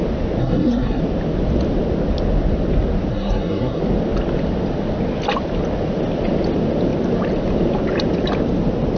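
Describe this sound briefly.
A gutted fish being rinsed by hand in a bucket of water: soft sloshing with a few small splashes, over a steady low outdoor rumble.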